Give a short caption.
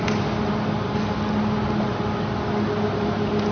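Steady mechanical hum with a constant low drone, with a few faint clicks and knocks.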